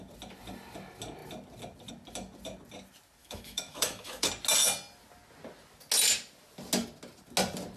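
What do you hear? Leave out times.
A screwdriver grinding in the Phillips screws of a metal shower valve trim plate, a steady scratchy rasp with small clicks.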